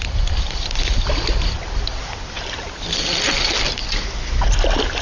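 Wind rumbling steadily on the microphone, with scattered small clicks and ticks from hands working a baitcasting reel and fishing line.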